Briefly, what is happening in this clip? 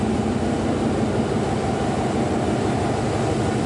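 Ship engine-room machinery running steadily: a dense, loud hum of engines and pumps.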